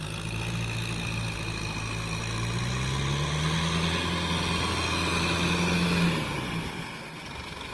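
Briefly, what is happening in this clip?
Kubota M6040SU tractor's four-cylinder diesel engine working under load while tilling a flooded rice paddy.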